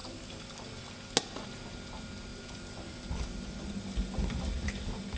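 Zucchini-and-egg batter sizzling in hot olive oil in a nonstick frying pan as a spoon spreads it. A single sharp tap comes about one and a half seconds in, and from about three seconds on the spoon adds uneven scraping and small taps.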